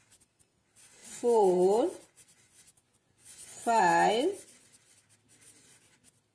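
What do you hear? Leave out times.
Felt-tip sketch pen rubbing and scribbling on paper as small circles are coloured in, a soft scratchy sound in the gaps between spoken numbers.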